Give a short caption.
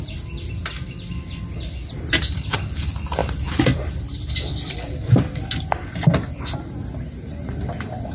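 Scattered light knocks, clicks and splashes from a bamboo fish trap being handled and hands working in shallow weedy water.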